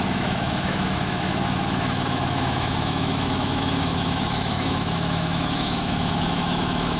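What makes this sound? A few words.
engine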